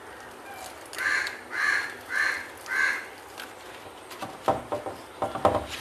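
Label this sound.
bird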